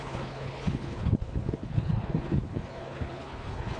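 A steady low mechanical hum, like a running fan motor, with irregular wind rumble on the microphone.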